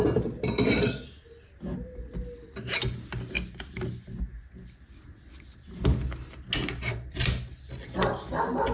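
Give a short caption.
A steel chisel being picked up and slid into a demolition hammer's chuck.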